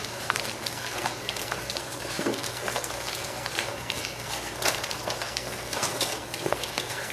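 Four-week-old Greater Swiss Mountain Dog puppies lapping and smacking mush from their bowls at their first meal: a dense, irregular patter of small wet clicks.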